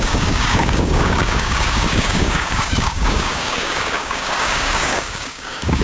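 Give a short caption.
Wind buffeting the microphone of a skier moving fast downhill, mixed with skis hissing and scraping over soft, rutted spring corn snow.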